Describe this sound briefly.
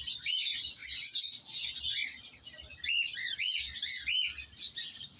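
Many cage birds chirping and chattering at once, a dense run of short, high, overlapping calls.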